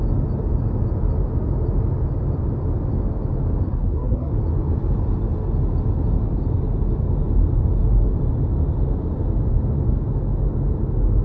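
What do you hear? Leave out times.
Steady low road and tyre rumble inside an electric car's cabin while cruising.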